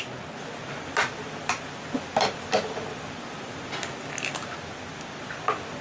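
Scattered sharp clicks and taps of plastic scissors and lipstick tubes being handled and set down on a tabletop, about nine in all, the loudest about a second in.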